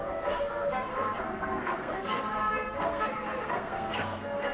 P.A. system in a bus station in Shangdi-La, Deqen, Yunnan, China.
10 February 2017, ~15:00